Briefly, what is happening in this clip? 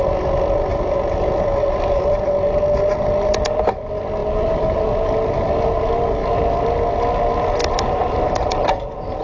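Road and wind noise from a mountain bike riding along asphalt, picked up by a camera moving with it. There is a steady rumble, a hum that slowly rises and falls in pitch, and a few sharp clicks.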